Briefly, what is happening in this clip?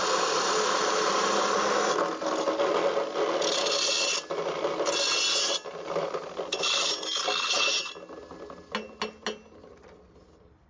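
Abrasive cut-off (chop) saw grinding through steel.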